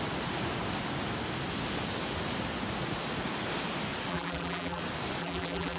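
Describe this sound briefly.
Ocean waves breaking over rocks: a steady rush of white water that swells and eases gently.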